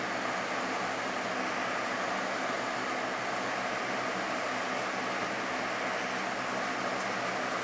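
Electric fan running steadily: an even rushing noise with a low hum under it.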